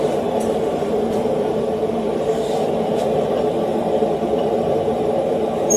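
Steady drone of the running forge in the shop. Near the end come a couple of sharp metal strikes, as a hammer starts driving the final drift into the eye of the hot steel hammer head.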